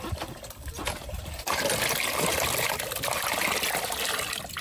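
Water pouring into a pot to boil chicken: a steady gush that starts about one and a half seconds in and stops just before the end, after a few light knocks.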